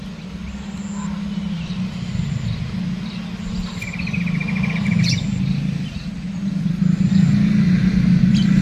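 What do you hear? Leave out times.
Small birds chirping.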